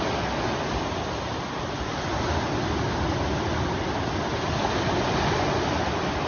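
Lake Michigan waves breaking and washing onto a sandy beach: a steady rushing surf that swells and eases slightly.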